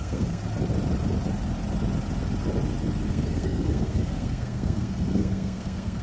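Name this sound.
backhoe loader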